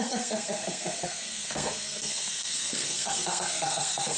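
Kitchen tap running into a stainless steel sink, with quick runs of slurping and gulping from a cup of water: one in the first second and a half and another from about three seconds in.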